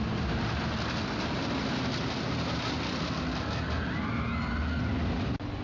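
Colossus steel roller coaster train rumbling along its track overhead with a loud, steady roar, which cuts off abruptly near the end.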